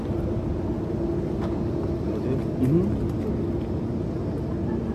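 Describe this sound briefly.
A US Air Force C-17 Globemaster III's four turbofan engines running as it taxis, a steady, loud rumbling noise with a low hum.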